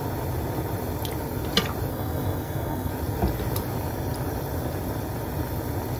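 A wooden spoon stirring seaweed soup in a pot: soft liquid squishing, with a few light knocks of the spoon against the pot, the loudest about one and a half seconds in, over a steady low hiss.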